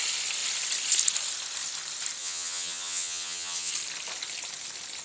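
Hot oil sizzling in a nonstick frying pan as cooked rice is tipped into it: a steady crackling hiss that fades a little toward the end.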